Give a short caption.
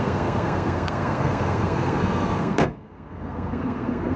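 2000 Ford F-150's 5.4-litre Triton V8 idling steadily.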